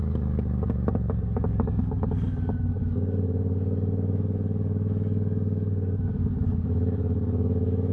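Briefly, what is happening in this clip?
Yamaha R7's 689 cc parallel-twin engine through a TOCE full-system exhaust, riding under way. The pitch climbs as it accelerates and drops sharply at each gear change, several times, with stretches of steady cruising in between.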